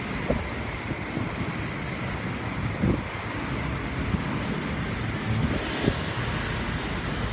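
Wind buffeting a handheld phone's microphone, a steady rumbling hiss, with a few soft handling bumps.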